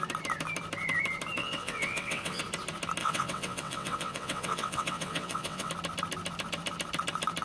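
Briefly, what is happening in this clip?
Miniature live-steam traction engine running smoothly, its exhaust beating fast and even.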